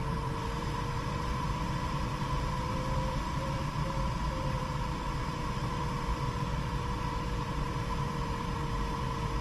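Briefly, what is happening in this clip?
Airflow noise of a sailplane in gliding flight, heard inside the closed cockpit, steady throughout.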